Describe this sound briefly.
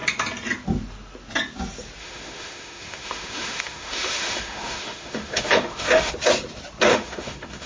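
Irregular clinks, knocks and rubbing of tools and fittings at the base of a toilet as it is being installed.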